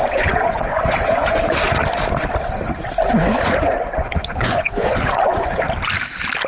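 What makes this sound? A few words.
water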